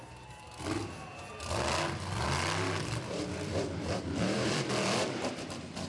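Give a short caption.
Monster truck engines revving hard, with the pitch climbing and falling over and over as the throttle is worked.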